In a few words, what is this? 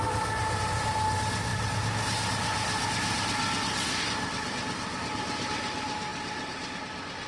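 freight train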